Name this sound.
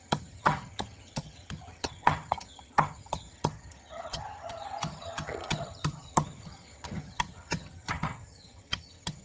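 mortar and pestle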